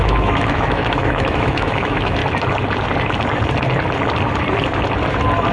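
Rohu fish curry boiling in an iron kadai, the gravy bubbling steadily with a dense crackle of popping bubbles.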